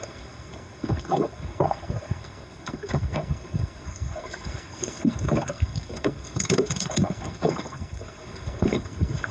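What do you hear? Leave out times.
Water slapping against the hull of a small open fishing boat at sea, in irregular splashes and knocks, with wind on the microphone.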